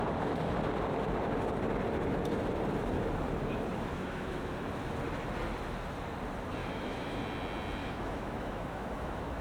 Berlin: Vermessungspunkt Friedel- / Pflügerstraße - Klangvermessung Kreuzkölln ::: 26.08.2012 ::: 02:05